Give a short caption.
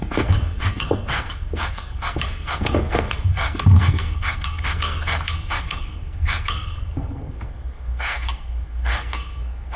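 Trigger spray bottle misting air freshener onto a car's floor carpet.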